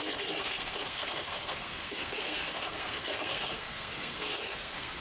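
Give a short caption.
Felt-tip marker scratching across a surface as it writes, in about five quick bursts of short strokes.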